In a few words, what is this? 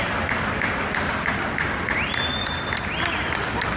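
clapping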